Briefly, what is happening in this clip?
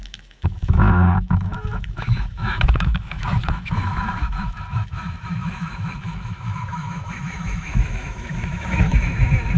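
Underwater noise picked up by an action camera mounted on a speargun: a low rumble of water moving past the housing, with clicks and knocks as the gun is handled.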